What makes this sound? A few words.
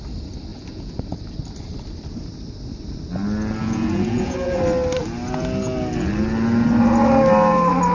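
cattle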